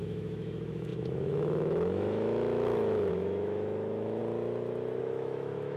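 Jaguar XK 4.2 V8 with Supersprint rear mufflers and oval tailpipes accelerating hard away. The engine note rises, drops on a gear change about two and a half seconds in, then climbs steadily again.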